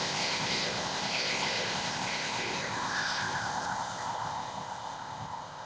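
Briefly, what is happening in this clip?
ChS4 electric locomotive and Intercity+ passenger coaches passing at speed.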